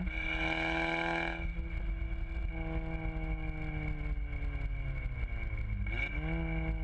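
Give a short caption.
Volkswagen Golf R's turbocharged four-cylinder engine through a Borla aftermarket exhaust, driven hard at speed: the revs climb and fall again and again, with sudden breaks at the gear changes.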